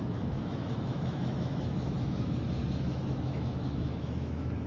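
Freight train rolling past, pushed by an EMD switcher locomotive: a steady low rumble.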